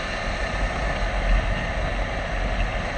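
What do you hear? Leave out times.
KTM 390 Adventure's single-cylinder engine running as the motorcycle rides along a wet road, with wind rush over the microphone.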